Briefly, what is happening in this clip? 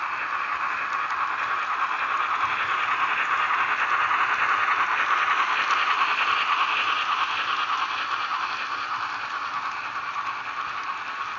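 Model train running: a Roco 150 X HO-scale steam locomotive with a DCC sound decoder pulls tank wagons along the track.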